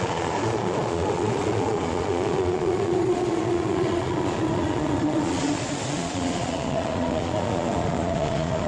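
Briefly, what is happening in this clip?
Tokyo Metro Marunouchi Line subway train running along the platform with steady wheel-on-rail rumble. Its electric motor whine falls slowly in pitch as the train slows.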